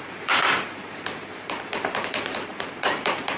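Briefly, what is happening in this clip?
A metal spoon clinking and scraping against bowls.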